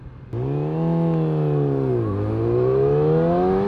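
A 2020 Yamaha R6 600 cc inline-four sport bike engine heard on board, coming in suddenly about half a second in. Its pitch dips to a low point about two seconds in, then climbs steadily as the bike accelerates.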